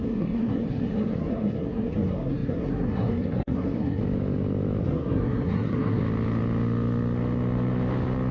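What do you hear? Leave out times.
Honda Grom's 125 cc single-cylinder four-stroke engine heard on board while riding. Its pitch rises and falls with the throttle and gear changes.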